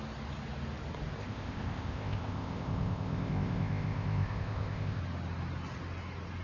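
Porsche 944's four-cylinder engine running at low revs as the car rolls slowly nearby. The low hum swells about two and a half seconds in and eases off near the end.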